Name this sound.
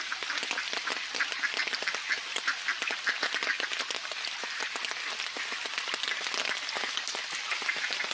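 duck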